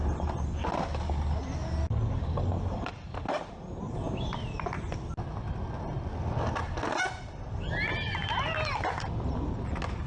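Skateboard wheels rolling on concrete, with sharp clacks of the board popping and landing as flatground tricks are tried, the loudest about three and a half seconds in and about seven seconds in. High, bending calls are heard near the end.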